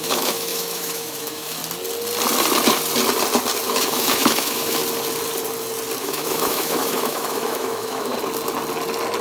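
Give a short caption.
Bissell upright vacuum running steadily while its brushroll sucks up a pile of carpet lint full of beads and small plastic bits, the debris rattling and crackling up through the machine. The motor's steady whine dips slightly now and then as the foot pushes into the pile.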